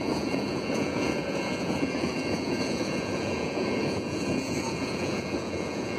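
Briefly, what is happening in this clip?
Freight train's tank cars rolling past at close range: a steady rumble of steel wheels on the rails, with some clickety-clack.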